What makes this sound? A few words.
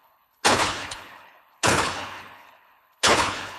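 pistol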